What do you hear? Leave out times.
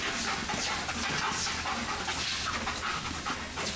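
Narcotics detection dog panting rapidly and hard during a search.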